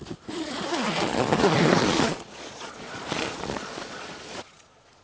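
A sleeping bag's zipper being pulled open. It is loudest for the first couple of seconds, then goes on more quietly and stops about four and a half seconds in.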